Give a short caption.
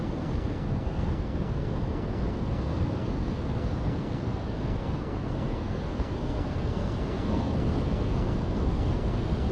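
Sea surf with wind on the microphone.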